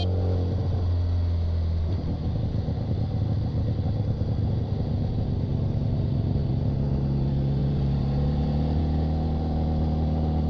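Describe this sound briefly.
BMW sport bike engine running under way, heard over wind noise.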